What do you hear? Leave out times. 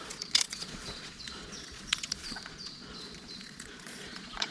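Metal climbing hardware, rope ascenders and carabiners, clicking and clinking at irregular intervals, with rope and clothing rustling, during a rope ascent.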